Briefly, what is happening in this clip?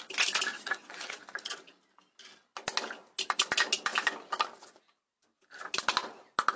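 Small hammers driving nails into plywood speaker-box panels: quick, irregular taps, more than one hammer at once.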